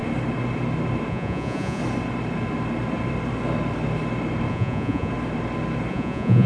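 Steady room background noise: an even hiss with a low, constant hum and faint steady tones, the drone of a machine running in the room. A short voice sound breaks in just before the end.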